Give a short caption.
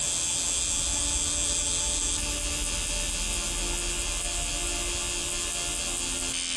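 Pen-style permanent-makeup tattoo machine running steadily as its needle works pigment into the lips: a thin high electric whine.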